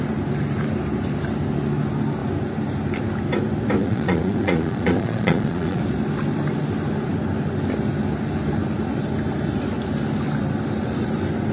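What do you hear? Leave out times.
Steady drone of a boat's engine with the wash of water and wind.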